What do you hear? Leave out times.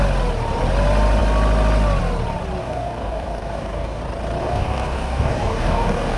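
Hyundai Grand Starex turbocharged engine idling with a whistling 'hoo' tone that wanders up and down in pitch.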